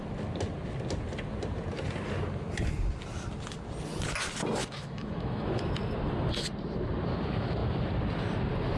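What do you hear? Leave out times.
Handling noises at an open electrical panel: scattered clicks and knocks as wiring and a circuit breaker are moved by hand.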